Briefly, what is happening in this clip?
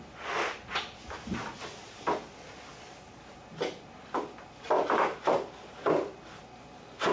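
Laminate floor planks being handled, slid and dropped into their drop-and-lock joints: irregular wooden clacks and knocks, with scraping as boards slide over the plastic dimpled underlayment.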